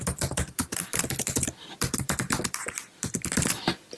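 Typing on a computer keyboard: a quick run of keystrokes with a brief pause a little before halfway through.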